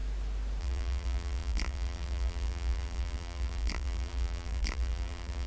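Three sharp computer mouse clicks, the first about two seconds in and the other two about a second apart near the end, over a steady hiss and low electrical hum.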